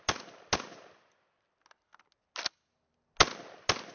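IWI Tavor TS12 12-gauge semi-automatic bullpup shotgun fired rapidly, shots about half a second apart. Two shots come first, then a pause of light clicks and one short, sharp knock, then a fresh string of shots near the end.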